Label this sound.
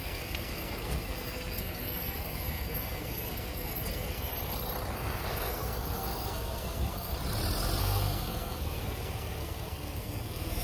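road traffic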